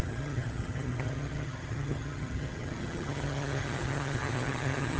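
Riding a motorbike along a road: the engine runs with a steady low rumble of wind buffeting the microphone.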